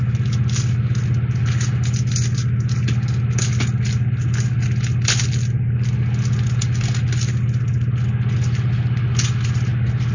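Plastic packaging bag crinkling and rustling as it is handled, in many short crackles with one sharper snap about halfway through, over a steady low hum.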